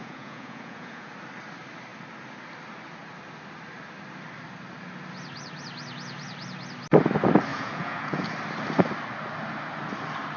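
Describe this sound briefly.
Outdoor roadside ambience: a steady hum of distant traffic.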